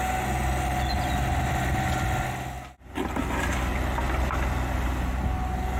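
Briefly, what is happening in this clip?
Diesel engines of a JCB mini excavator and a site dumper running steadily, with a steady hydraulic whine and several abrupt breaks in the sound.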